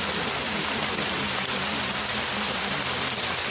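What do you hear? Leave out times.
Steady rain falling: an even hiss with scattered drop ticks, a few of them a little louder.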